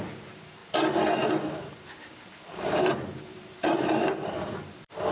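Front wheel and tire of a 1958 Chevy Apache turned by hand, rubbing and scraping in repeated strokes about once a second as it catches on the tie rod: two washers as spacers are not enough to clear it.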